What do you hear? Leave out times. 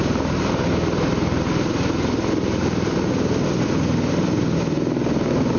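MV-22 Osprey tiltrotors running, their proprotors making a loud, steady, pulsing rotor beat as they hover and land.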